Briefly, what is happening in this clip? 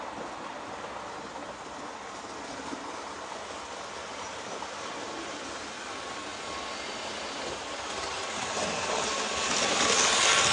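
Märklin H0 model train, an ÖBB class 1118 electric locomotive (Märklin 3369, fitted with a high-performance motor and ball bearings) pulling eight TEE coaches on metal track, running past.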